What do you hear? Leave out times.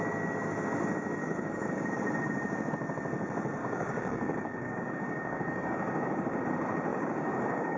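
Helicopter rotor and engine heard from inside the cabin as it comes down and lands on grass: loud, steady running noise with a high, steady whine through it.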